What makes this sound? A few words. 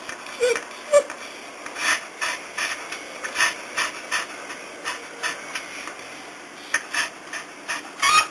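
dog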